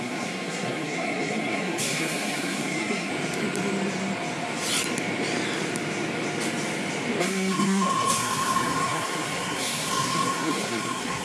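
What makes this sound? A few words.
machinery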